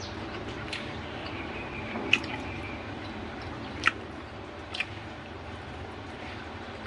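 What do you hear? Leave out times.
Eating by hand.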